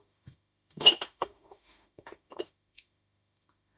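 A few light clicks and knocks of small objects being handled on a desk, with one small clink about a second in.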